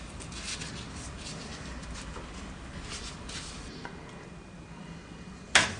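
A screwdriver scrapes faintly, metal on metal, as a retaining clip is worked onto the pivot pin of a clutch pedal linkage rod end. The work ends in one sharp metallic click near the end as the clip snaps onto the pin.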